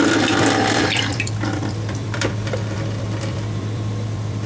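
Water from a sink faucet running into a small plastic test vial and splashing into a stainless steel sink. The tap is shut off about a second in, and a few faint ticks follow.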